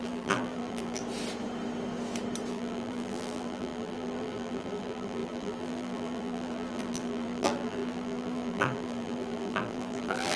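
A steady low machine hum, with a few light clicks and knocks from hands handling the push mower's engine parts, and a brief hiss near the end.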